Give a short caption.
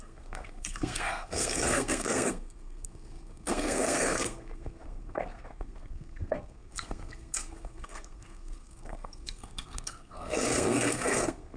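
A person eating noodles in broth with chopsticks.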